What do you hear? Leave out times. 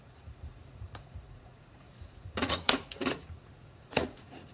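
Soldering iron set down in its metal stand on a metal tray.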